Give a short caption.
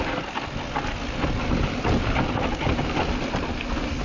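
Mountain bike (Specialized Status) riding down a rough trail: tyres crunching over dirt and rocks, with the chain and frame rattling in a steady clatter of knocks.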